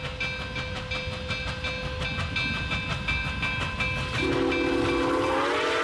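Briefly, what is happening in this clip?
Nickel Plate Road 765, a 2-8-4 Berkshire steam locomotive, blowing its chime whistle in two long blasts, each sliding up in pitch as it opens. The rumble and clatter of the passing train fill the time between the blasts and after them.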